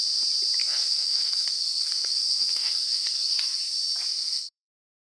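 Steady, high-pitched drone of insects, with faint crunching steps on dry straw under it. It cuts in just after the start and cuts off abruptly near the end.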